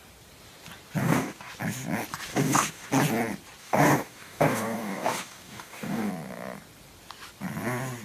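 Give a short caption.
Pug puppy growling in short repeated bursts as it tugs on a pair of jeans in its mouth, a play growl in a game of tug.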